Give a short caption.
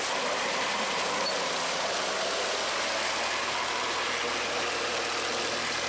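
Eicher 5660 tractor's three-cylinder diesel engine running steadily under load while driving a rotary tiller through wet paddy mud. The engine note dips and recovers slightly a few times as the load changes.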